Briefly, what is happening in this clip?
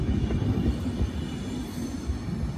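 DSB class EB (Siemens Vectron) electric locomotive hauling a rake of double-deck coaches past at close range: a loud, steady rumble of wheels on rails that swells and fades in pulses as the bogies go by.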